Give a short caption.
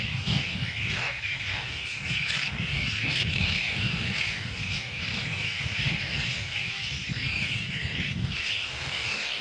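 Seabird colony of greater crested terns and brown noddies calling: a continuous chorus of many harsh, overlapping calls, with wind and surf noise underneath.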